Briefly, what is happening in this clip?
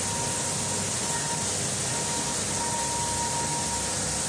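Automated car wash heard from outside: a steady hiss of water spray over running machinery.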